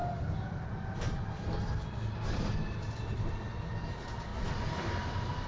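Cabin sound of a MAN Lion's City Hybrid bus under way: a faint electric drive whine rising slowly in pitch as the bus gathers speed, over road and running rumble. A couple of short knocks or rattles come about a half and two seconds in.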